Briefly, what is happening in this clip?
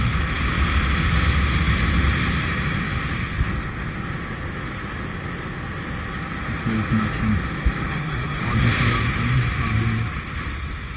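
Wind rushing over a GoPro action camera's microphone in paragliding flight, a steady noisy rush that swells and eases, with a few brief knocks.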